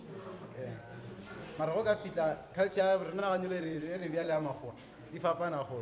Mphahlele, South Africa - Kgagatlou Secondary School
Keleketla! Library workshop for publication at Kgagatlou Secondary school in Ga-Mphahlele. The purpose of the workshop was towards developing new content for our second publication 58 Years To The Treason Trial.